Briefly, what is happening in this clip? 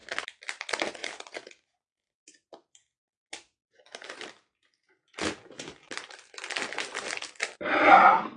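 Close-up crinkling and crackling of plastic snack packets being handled and torn, in bursts with short pauses.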